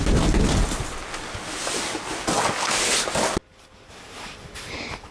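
A hand thumping and pushing up on the fabric roof of an Eskimo pop-up ice shack to stand the sagging shack back up: several dull thumps, then rustling fabric. The sound cuts off abruptly about three and a half seconds in to a faint hum.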